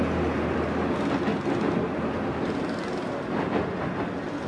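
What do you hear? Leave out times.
Track-laying work train rolling slowly on rails, its engine running with a steady low hum under irregular clanks and rattles from the sleeper-laden wagons and the gantry crane riding on them.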